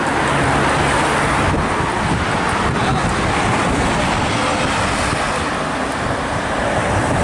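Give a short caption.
Road traffic driving past: vans and cars passing one after another, a steady rush of engines and tyres that swells and fades as each vehicle goes by.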